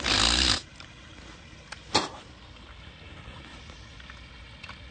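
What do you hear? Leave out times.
Shallow park stream running steadily, with water bubbling up from a small jet in the streambed.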